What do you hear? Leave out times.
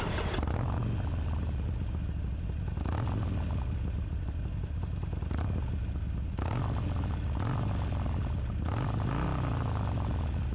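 Harley-Davidson Forty-Eight's air-cooled 1200 cc V-twin running through Screaming Eagle slip-on mufflers, idling and revved briefly several times.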